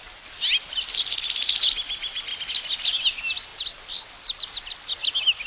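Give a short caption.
Small songbirds chirping and twittering, many overlapping calls and trilled phrases with only short gaps.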